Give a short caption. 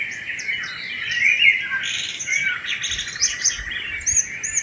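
Pre-dawn chorus of many songbirds singing at once, their chirps and trills overlapping from all sides.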